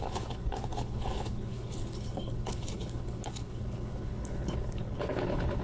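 Rinsed black rice grains dropping into a glass mason jar, heard as scattered light clicks and patter while fingers scrape the last grains from a plastic strainer bowl.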